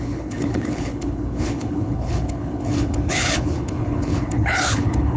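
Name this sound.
grackle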